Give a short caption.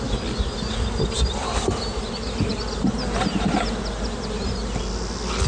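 Honey bees buzzing in a steady hum around an open hive.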